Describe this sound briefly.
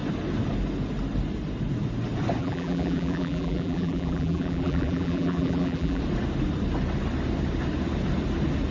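Car driving slowly through floodwater, heard from inside the cabin: a steady low engine hum under a constant wash of tyre and water noise.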